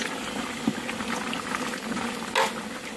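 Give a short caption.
A large aluminium pot of ash soup boiling, a steady bubbling hiss.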